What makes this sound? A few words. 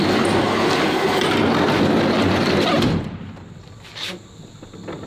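roll-up door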